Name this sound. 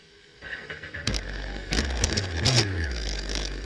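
motorcycle engine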